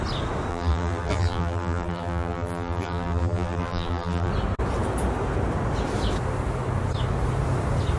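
Steady outdoor background noise with short bird chirps scattered throughout. There is a single click about a second in and a momentary dropout about four and a half seconds in.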